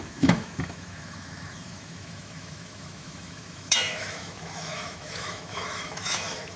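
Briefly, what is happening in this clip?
Metal pots and utensils knocking and clinking, with a long stretch of a spatula stirring and scraping through tomato paste sauce frying and sizzling in a pot.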